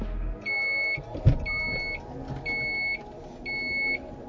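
Car liftgate warning beeper sounding four evenly spaced beeps, about one a second, as the rear hatch opens, with one thump between the first two beeps.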